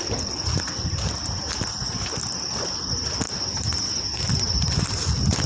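Steady high-pitched insect trill, with footsteps on stone paving and low thuds of walking and wind on the microphone.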